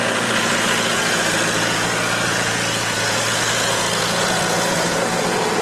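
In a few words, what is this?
tractor engine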